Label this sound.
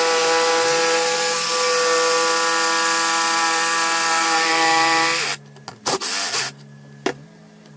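jigsaw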